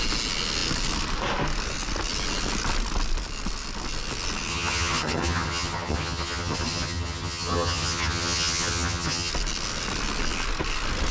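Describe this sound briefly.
Privateer 161 enduro mountain bike descending a dirt trail at speed: tyres rumbling over ground, roots and rocks, with the chain and drivetrain rattling and sharp knocks from impacts throughout, and a high freehub ticking that drops out briefly a few times.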